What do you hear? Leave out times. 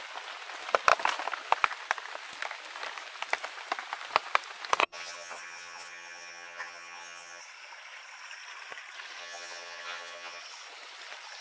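Water trickling and flowing steadily.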